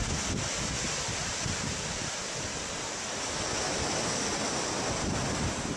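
Ocean surf washing in, a steady hiss of breaking waves and foam, with a couple of low thumps about half a second and half a second in.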